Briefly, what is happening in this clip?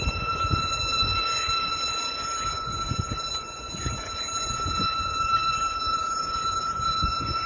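Turbo Electric prototype vehicle's engine running at a fixed speed as the vehicle creeps along: a steady high whine that never changes pitch, over a low rumble.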